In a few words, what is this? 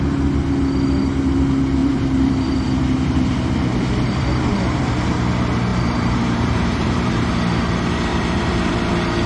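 outboard motor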